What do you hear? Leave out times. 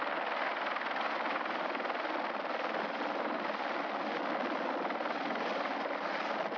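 Helicopter flying low and hovering, its rotor and engine giving a steady, even noise throughout.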